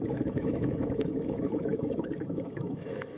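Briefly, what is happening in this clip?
Underwater sound picked up by a camera in a waterproof housing.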